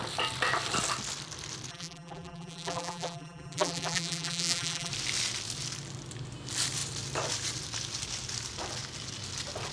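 Thin disposable plastic gloves crinkling and rustling as hands wind wet hair onto perm rods, in irregular crackles, over a steady low hum.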